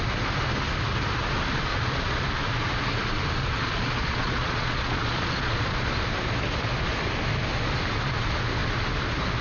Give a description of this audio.
stream, Cicada, traffic sound, birds sound, The plane flew through